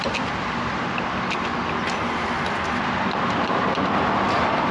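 Scattered light metallic clicks of a Hemi V8's timing chain and camshaft sprocket being worked into place by hand, over a steady background hum.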